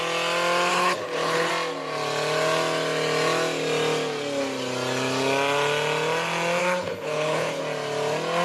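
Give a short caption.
Suzuki Jimny engine revving hard under load on a muddy climb.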